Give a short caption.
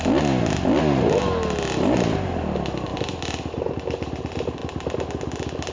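Dirt bike engine working along a rough trail.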